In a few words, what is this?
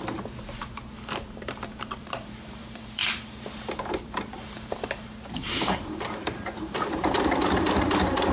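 sewing machine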